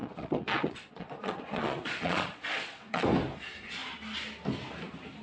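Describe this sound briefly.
A wooden door with a newly fitted doorknob being pushed shut against its frame, giving a series of knocks and latch clicks.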